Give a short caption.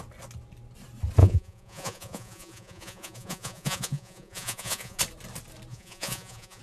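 Items being handled and set down on a tabletop: scattered clicks and knocks.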